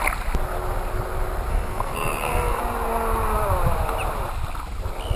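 Radio-controlled model boat's motor whining loudly as the boat passes close by at speed. Its pitch falls and it drops away about half a second in, then carries on fainter, rising and falling in pitch as the boat runs and turns further off. Water and wind noise low underneath.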